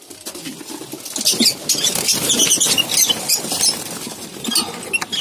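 Flock of lovebirds chattering with many short, high-pitched chirps, some in quick runs, starting about a second in.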